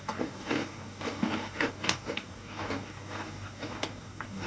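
People crunching and chewing firm vanilla sandwich biscuits with a soft lemon cream filling (Hill lemon cream biscuits): irregular crisp crunches and small clicks.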